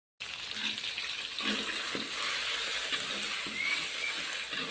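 Ground spice paste sizzling steadily in hot oil in a metal wok, with a metal spatula scraping against the pan as it is stirred. The sizzle starts about half a second in.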